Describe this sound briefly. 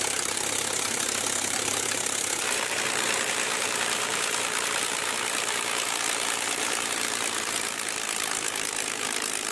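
P-51 Mustang's Packard Merlin V12 aero engine starting.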